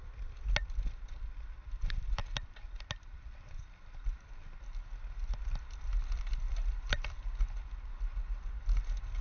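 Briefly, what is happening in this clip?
Wind buffeting the microphone of a camera on a moving road bike, a loud, steady low rumble with tyre noise from the path.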